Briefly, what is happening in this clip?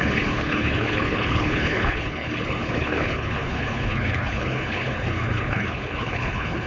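Suzuki KingQuad ATV engine running underway on a dirt trail, its pitch slowly rising and falling as the throttle changes.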